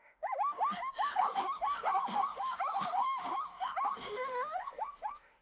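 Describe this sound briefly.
Zebra calling.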